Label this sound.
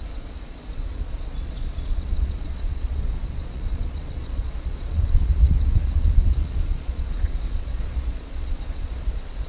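insects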